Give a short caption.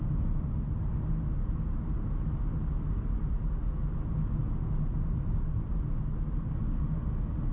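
Renault Trafic van driving at steady speed, a continuous low rumble of road and engine noise.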